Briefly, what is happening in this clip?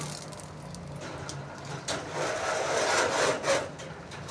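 Domestic pigeons pecking at scattered grain on stony ground, a series of sharp taps.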